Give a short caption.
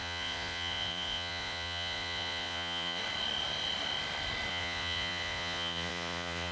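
Tricopter's three brushless electric motors and propellers whining in flight, the pitch wavering up and down as the throttle is worked.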